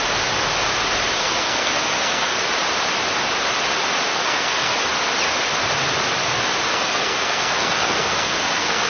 Penrith, UK - Under the M6 at Low Borrow Bridge, Tebay
Traffic overhead on the busy M6 motorway with drips falling down, Borrow beck flowing nearby, sheep under the motorway and Jackdaws nesting above.
16 May 2022, ~10:00